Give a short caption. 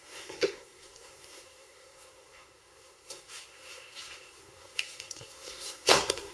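Scattered knocks, bumps and handling noises of someone moving about a room among wooden chairs.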